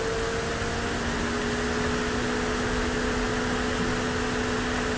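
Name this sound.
hum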